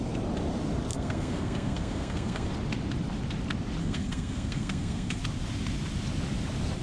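Big ocean surf breaking and washing, with wind buffeting the microphone, making a steady low rush. A scattered run of light, sharp clicks sounds through the middle.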